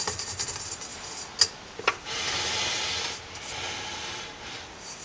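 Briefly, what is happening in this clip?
Fingers rubbing and scratching on the stainless steel bowl and body of a KitchenAid stand mixer.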